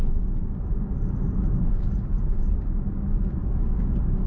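Steady low rumble of tyre and road noise inside a Tesla's cabin while it drives at about 30 mph, with no engine note from the electric drivetrain.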